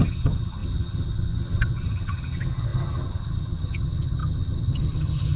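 Steady insect chorus of crickets, a constant high shrill band, with a few short faint chirps over it and a low rumble underneath.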